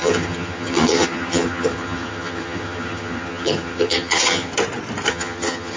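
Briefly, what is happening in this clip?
Irregular small metallic clicks and rattles of a hex key working the terminal screws of a DC circuit breaker as cable lugs are tightened into it, with a few louder knocks.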